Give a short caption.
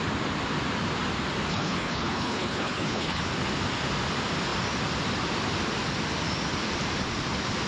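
Steady heavy rain, a dense even hiss.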